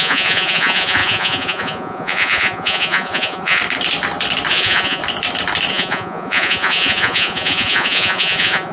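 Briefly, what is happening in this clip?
Fast, continuous typing on a Kalam Keycult 2/65 clone, a 65% mechanical keyboard with a flex-cut plate and Kailh stemmed vintage black linear switches.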